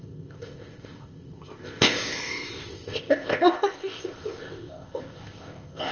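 A man's pained breathing through the mouth against the burn of a Carolina Reaper chip: a sudden loud rush of air about one and a half seconds in, short strained vocal noises a second or so later, and another sharp breath near the end.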